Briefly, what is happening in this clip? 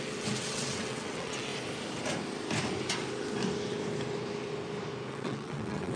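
Machinery running steadily with a constant hum.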